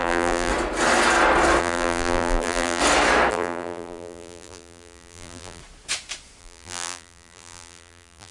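Chalk scraped hard along the edge of a level across the rusty steel top of a drum, marking a straight line: a loud gritty scraping for about four seconds, broken twice, that fades off. A few short clicks and knocks follow near the end.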